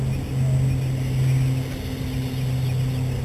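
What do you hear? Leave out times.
Honeybee swarm buzzing in the air around the hive box: a steady low hum that swells and fades.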